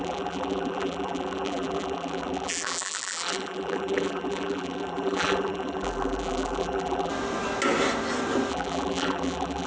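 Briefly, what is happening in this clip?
MIG welder tacking a steel repair panel onto a car door frame: a string of short crackling bursts and clicks.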